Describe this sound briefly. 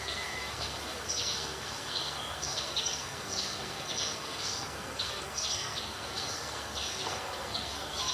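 Outdoor savanna ambience.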